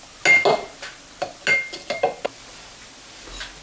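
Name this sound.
dishes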